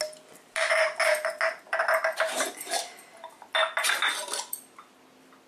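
Small metal candle tins and their lids being handled, clinking and scraping, with two sharper clanks, one about a second in and one near four seconds. A short metallic ring follows the first clank.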